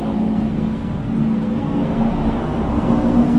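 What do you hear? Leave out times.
Car engine running at low speed.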